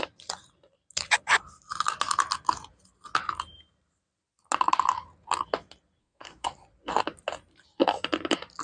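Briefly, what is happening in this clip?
Slate pencils being bitten and chewed close to the microphone: runs of sharp, dry crunches.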